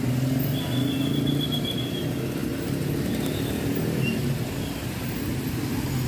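Road traffic: vehicle engines running steadily and close by, with a brief faint high-pitched squeal about half a second in.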